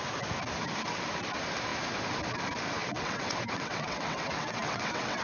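Steady outdoor background noise with a constant high-pitched insect trill over it.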